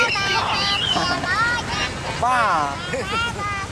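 Two men talking, over a steady low hum of an idling motorcycle engine.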